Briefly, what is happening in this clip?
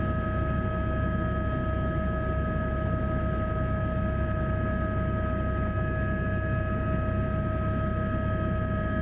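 Helicopter cabin noise in flight.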